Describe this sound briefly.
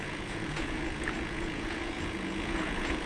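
Wind rushing over the microphone and rattling of a camera mounted on a mountain bike riding a rough dirt track, with frequent sharp clicks and knocks from the bumps.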